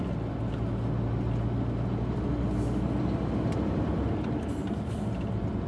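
Heavy truck's diesel engine running steadily as it drives along, heard from inside the cab, with a couple of brief hisses about three and five seconds in.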